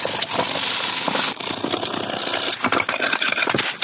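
Wire brush scrubbing a bench-shear blade, a faint steady scratchy rasp that stops about one and a half seconds in. After it come scattered light scrapes and clicks as the blade is wiped with a rag.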